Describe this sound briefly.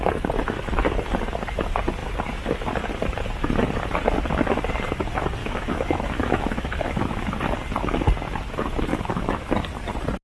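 Rain pattering on a Panda VC canvas tarp, a dense, irregular stream of drops hitting the taut fabric.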